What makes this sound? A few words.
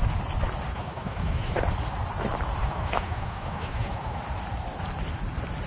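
insects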